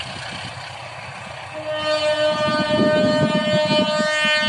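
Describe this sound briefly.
Diesel locomotive of a passing passenger train sounding its horn.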